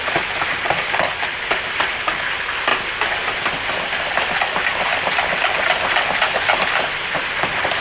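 Pancake batter being stirred by hand in a large plastic tub: a steady hiss with rapid, irregular clicks and taps against the tub, quickest past the middle.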